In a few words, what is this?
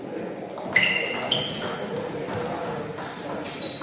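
table tennis ball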